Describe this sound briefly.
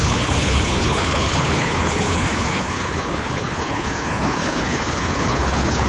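Road traffic at a city intersection: cars passing with a steady tyre-and-engine noise.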